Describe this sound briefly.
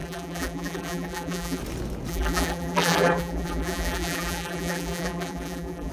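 Plastic courier mailer and bubble wrap crinkling and rustling as they are handled and pulled open.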